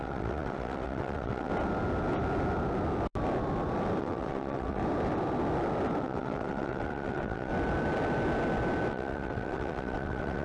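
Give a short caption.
Electric motor and propeller of a flying wing whining steadily in flight, with heavy wind rush over the onboard microphone.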